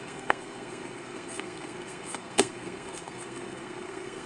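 Pokémon trading cards being handled and flipped through by hand, giving a few light clicks and snaps of card against card, the sharpest about two and a half seconds in, over a faint steady hum.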